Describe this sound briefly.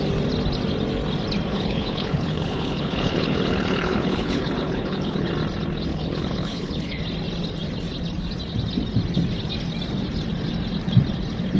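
Steady outdoor background noise with faint bird chirps, broken by a few short clicks.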